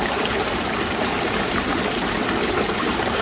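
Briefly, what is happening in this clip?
Waterfall running, a steady, even splashing rush of water with no breaks.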